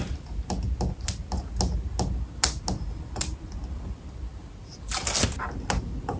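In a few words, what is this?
fingernails on tape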